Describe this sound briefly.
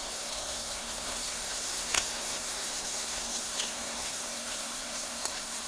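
Bacon and thinly sliced chicken breast sizzling steadily on a flattop griddle.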